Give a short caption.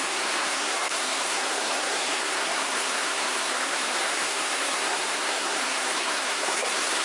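Shallow stream running steadily.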